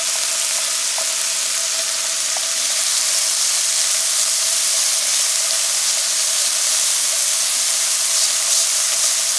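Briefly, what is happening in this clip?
Diced chicken and chopped shallot sizzling in olive oil in a stainless steel frying pan, with a spatula stirring and scraping across the pan.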